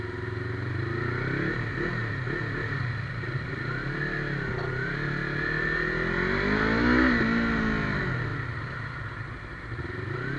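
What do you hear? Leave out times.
Yamaha MT-25's parallel-twin engine pulling through the gears, its pitch rising and falling.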